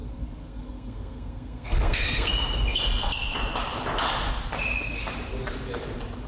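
Table tennis rally: the celluloid-type ball clicking off rackets and table in quick succession, several hits with a short high ping, starting about one and a half seconds in with a thud and ending about five and a half seconds in.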